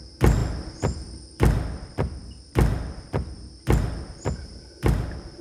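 Rainforest insects keep up a steady high-pitched drone, under a regular beat of sharp thuds, nearly two a second, alternating louder and softer.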